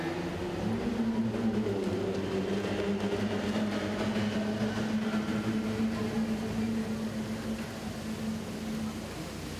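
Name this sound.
outboard motor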